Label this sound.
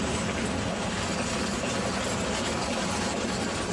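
steam train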